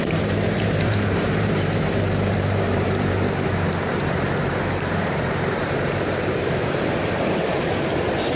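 Steady rush of a shallow stream with wind on the microphone, and a low hum that fades out about three and a half seconds in.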